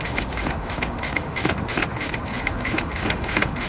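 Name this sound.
ratchet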